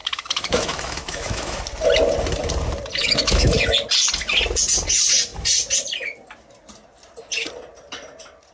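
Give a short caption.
Budgerigars chirping in several bursts of quick high chirps, with low thumps and fluttering at times.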